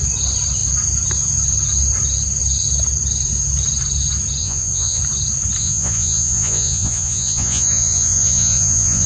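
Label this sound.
insects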